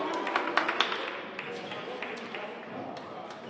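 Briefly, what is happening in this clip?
Live basketball game sound.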